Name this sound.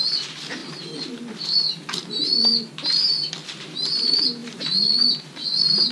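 pigeon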